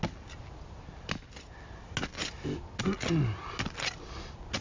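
Flint and steel struck sharply again and again, about once a second, to throw sparks for lighting a campfire.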